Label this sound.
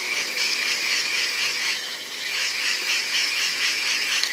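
insect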